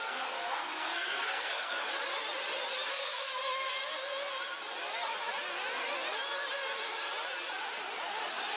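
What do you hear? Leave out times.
Several 1/8-scale nitro off-road RC buggies' small two-stroke glow engines racing, their high-pitched whine rising and falling as the cars accelerate and brake through the corners.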